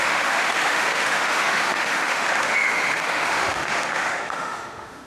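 Audience applauding, a dense patter of many hands clapping that dies away over the last second or so.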